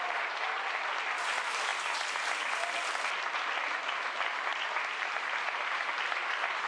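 Audience applauding steadily, dense clapping from many hands at an even level throughout.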